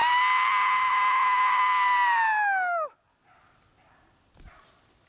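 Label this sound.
horn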